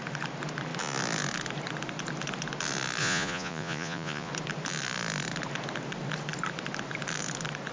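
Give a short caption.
Hydrophone recording of a baby sperm whale: constant fine clicking.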